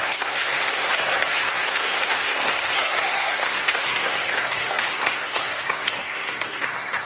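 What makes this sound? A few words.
applause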